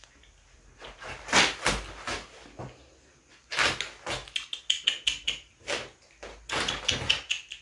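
Kittens scrambling in and around a nylon pop-up play tunnel: irregular rustling, scraping and light knocks, thickest in the second half.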